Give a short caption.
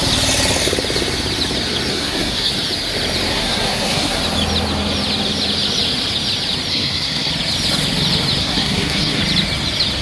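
A large flock of young chicks peeping continuously, many high cheeps overlapping into a dense chorus.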